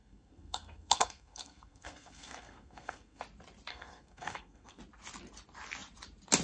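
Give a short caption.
Thin clear plastic sheet crinkling and rustling under the hands as sticky tape is pressed onto its corners and the sheet is smoothed flat.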